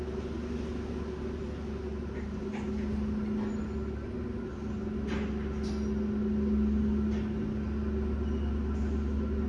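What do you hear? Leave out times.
Harbour passenger ferry's engines running as it comes in to dock.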